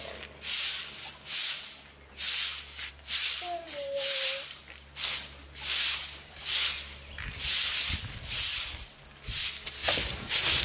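Long-bristled broom sweeping a concrete path in regular swishing strokes, about one and a half a second. A short falling whine is heard about three and a half seconds in.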